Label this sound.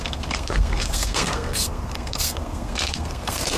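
spray can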